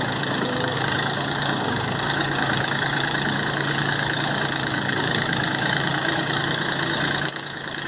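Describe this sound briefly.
John Deere compact tractor's engine running steadily while the tractor works at a brush pile, its pitch stepping up and down a few times with engine speed. The level drops briefly and recovers a few times.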